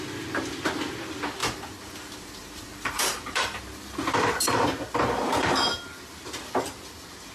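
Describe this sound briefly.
Kitchenware being handled: scattered clinks and knocks of pans, dishes and utensils.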